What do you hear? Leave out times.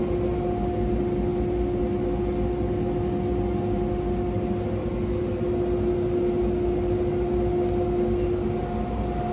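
Gantry CNC router spindle running while it routes grooves into a plywood sheet: a steady whine in two pitches over a continuous loud rushing noise, with no change in speed.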